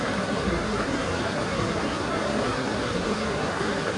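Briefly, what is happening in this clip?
Ocean surf breaking on the beach: a steady, even rush with no single wave standing out.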